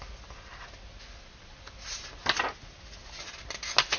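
Pages of a paperback picture book being turned by hand: a few short, faint paper rustles and snaps in the second half.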